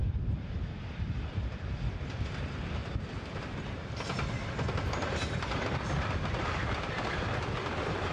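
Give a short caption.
A train running past on the line.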